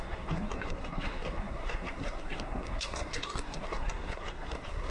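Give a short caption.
Close-miked eating sounds: wet mouth smacks and chewing with irregular sharp clicks, over a steady low hum.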